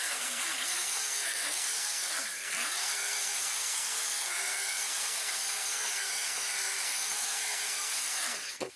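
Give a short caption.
Handheld electric paddle mixer whining as it stirs a bucket of mortar, its motor pitch wavering with the load of the thick mix.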